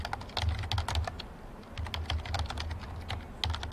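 Typing on a computer keyboard: quick, irregular key clicks in runs, with a brief pause about halfway through.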